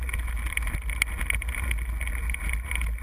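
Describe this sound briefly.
A mountain bike, a Trek Superfly 29er, clattering and rattling as it rolls over a rocky dirt trail, with frequent small knocks. Over it all is a heavy, steady low rumble of wind buffeting the action camera's microphone.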